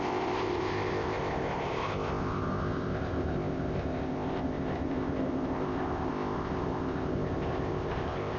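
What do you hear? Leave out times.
Late model stock cars racing on a short oval, their V8 engines running hard.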